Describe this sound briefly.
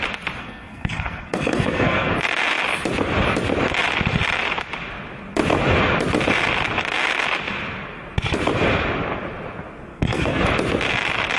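SQS 19116 mixed-size multi-shot fireworks cake firing.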